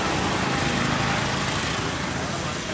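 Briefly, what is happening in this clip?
Steady street traffic noise.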